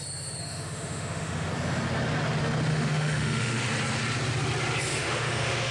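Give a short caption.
MARC commuter train of double-deck coaches rolling past at close range, its wheels squealing high-pitched over the rumble of the cars.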